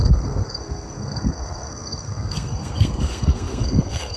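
Crickets chirping in a steady rhythm, about two chirps a second over a continuous high insect trill, with scattered low thumps and rumble underneath, the loudest just after the start.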